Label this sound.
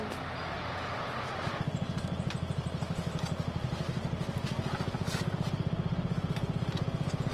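engine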